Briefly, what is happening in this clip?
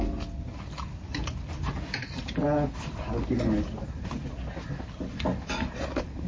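Fingers gathering rice against a plate, with many short clinks and taps of the plate. A few brief bits of voice come in between.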